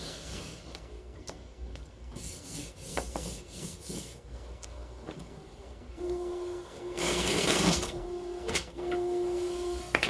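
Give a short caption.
Paper transfer tape being rubbed down by hand over a vinyl decal on a wooden tabletop, burnishing it so the vinyl lifts off its backing.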